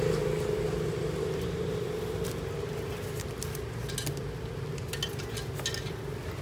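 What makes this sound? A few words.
background rumble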